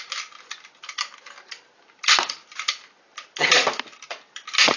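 Handheld toy disc shooter firing plastic discs: three sharp snaps about a second apart in the second half, with lighter mechanism clicks before them.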